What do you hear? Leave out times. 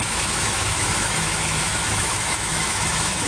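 Steady, loud rushing noise with a low hum beneath it, unchanging throughout, like a machine running constantly.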